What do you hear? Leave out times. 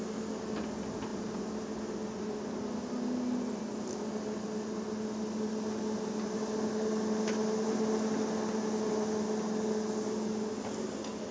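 Volvo EC380E crawler excavator's diesel engine running steadily under load while the bucket works soil.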